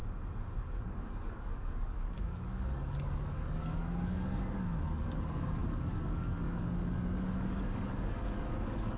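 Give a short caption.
Car driving on the road, a steady low rumble of tyres and engine.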